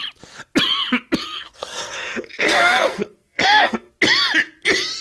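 A man's coughing fit: about six coughs in a row, some with a short rasping voiced edge, coughed into his hand.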